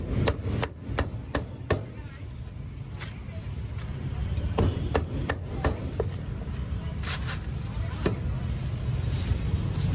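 A cleaver chopping cooked meat on a wooden chopping board: sharp chops at about three a second in two runs, with a single chop near the end.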